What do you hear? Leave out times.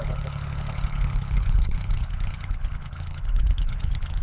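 Cessna 175C Skylark's geared six-cylinder piston engine and propeller running at low taxi power as the plane rolls past.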